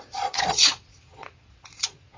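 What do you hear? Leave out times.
Restored old steel scissors being worked and cutting masking tape and paper: scattered metallic clicks of the blades and short snipping cuts.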